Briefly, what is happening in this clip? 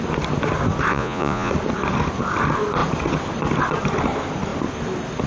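Staffordshire bull terrier puppy gnawing an antler: irregular clicks and scrapes of teeth on the hard antler.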